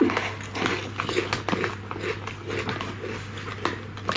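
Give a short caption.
Crisp Calbee Swiss wing flavoured potato chips being crunched and chewed, with the crinkle of the foil chip bag being handled.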